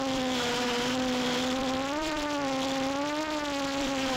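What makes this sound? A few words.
drone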